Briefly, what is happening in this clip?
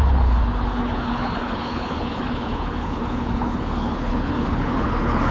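Road and wind noise of a car driving on an open road.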